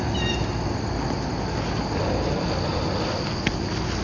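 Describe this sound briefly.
Outdoor ambience: a steady high insect buzz, with two short clusters of bird chirps, over a faint low rumble.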